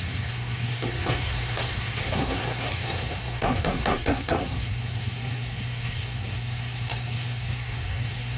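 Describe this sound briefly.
Stir-frying in a wok.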